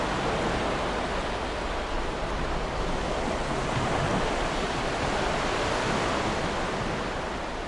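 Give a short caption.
Gentle sea waves washing onto a sandy beach.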